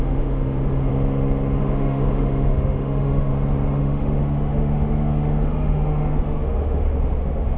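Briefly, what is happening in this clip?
Yamaha Tracer 9 GT's 890 cc three-cylinder engine running on the move, heard over steady wind and road rush at the helmet.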